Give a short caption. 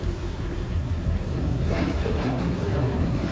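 Thunderstorm with a tornado: a steady loud rumble of wind and rain.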